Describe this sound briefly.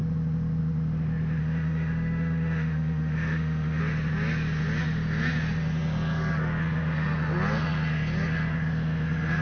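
A nearby snowmobile engine runs at a steady idle throughout. Over it.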